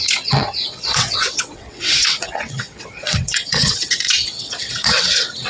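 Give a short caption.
A person chewing and slurping Maggi instant noodles close to the microphone: irregular wet mouth smacks and clicks, with a fork working the noodles on a steel plate.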